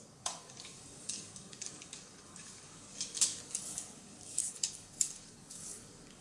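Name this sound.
kitchen utensils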